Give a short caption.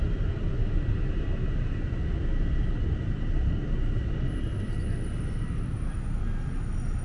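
Rumble of a TTC Toronto Rocket subway train heard from inside the car as it runs through the tunnel, slowing on its approach to a station.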